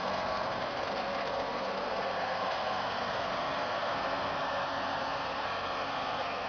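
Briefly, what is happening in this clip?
Shibaura three-cylinder diesel engine of a New Holland TC29D compact tractor running at a steady idle.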